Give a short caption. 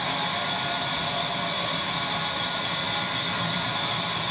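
Large vertical band saw cutting lengthwise through a log as it is fed along the table, a steady, even noise with a strong high hiss.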